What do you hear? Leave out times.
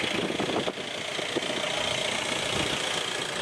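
Passenger coaches of a commuter train running away along a curved track: a steady rumble of wheels on the rails with scattered clicks and clatter.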